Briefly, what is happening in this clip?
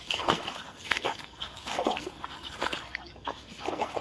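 Water sloshing and splashing in irregular strokes as someone wades through shallow, reed-filled water.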